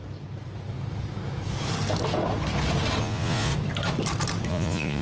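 Water sloshing and splashing in a shallow basin as a hand pushes a small toy car through it, with a few light sharp clicks near the end.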